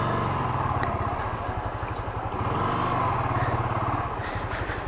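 Honda CB Twister 250's single-cylinder engine running steadily at low revs, with a rapid even exhaust beat.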